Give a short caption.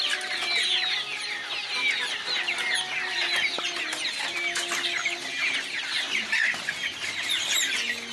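A caged flock of young Joper (Jawa Super) chickens feeding, many birds cheeping and clucking over one another continuously.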